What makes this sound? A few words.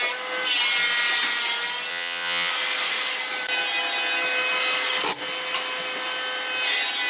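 drill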